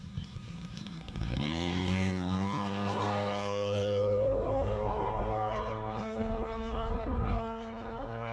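Gee Bee RC model airplane's motor and propeller rising in pitch about a second in, then holding a steady, loud note.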